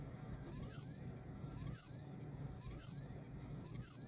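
Piezoelectric (PZT) patch on a bolted test structure giving out a thin high tone that sweeps upward from about 6 to 8 kHz, four rising sweeps of about a second each. It is the excitation sweep of an impedance-method structural health monitoring test run.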